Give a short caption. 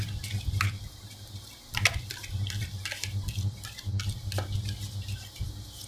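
A deck of round tarot cards being shuffled by hand, with irregular quick card flicks and snaps over a low rumble that comes and goes.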